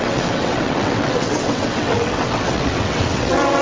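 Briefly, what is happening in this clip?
Freight train cars rolling past close by, a loud steady rumble of steel wheels on rail.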